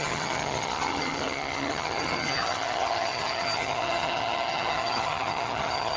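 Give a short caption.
HART Pet Glide vacuum cleaner running steadily.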